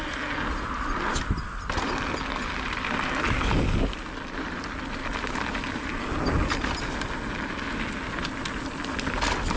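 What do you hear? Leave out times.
Santa Cruz Megatower mountain bike being ridden: steady wind noise on the camera microphone with tyre rumble and scattered rattles and knocks from the bike.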